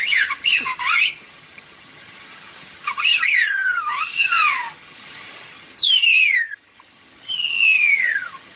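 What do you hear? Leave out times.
A lory, a red-and-green parrot, giving a string of loud whistled calls: quick sliding notes.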